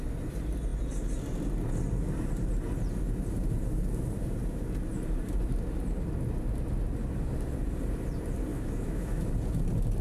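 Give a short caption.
Steady low rumble of engine and road noise from a moving vehicle driving along a city street.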